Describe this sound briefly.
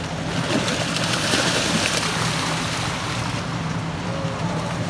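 Steady rush of turbulent water below the dam outflow.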